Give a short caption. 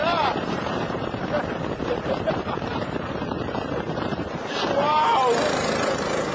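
Heavy wind buffeting the microphone over a small 100cc petrol go-kart engine running at speed, with whoops and laughter from the riders.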